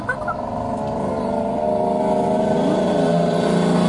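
A motor vehicle engine running close by with a steady pitch, growing louder toward the end.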